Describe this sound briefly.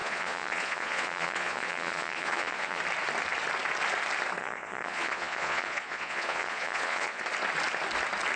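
Audience applauding.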